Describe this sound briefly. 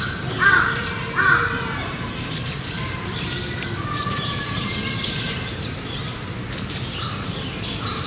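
A crow cawing, a run of five evenly spaced caws.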